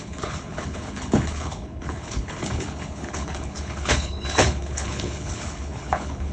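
Plastic air-column cushion wrap crinkling and rustling as the wrapped monitor is handled, with a few sharp taps and knocks; the loudest comes about four and a half seconds in.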